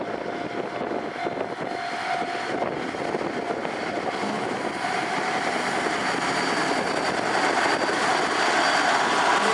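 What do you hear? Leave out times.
A three-car KiHa 11 diesel railcar train rolls slowly past.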